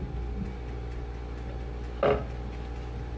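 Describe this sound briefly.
Gloved hands handling dense chocolate cookie dough in a glass bowl on a kitchen scale.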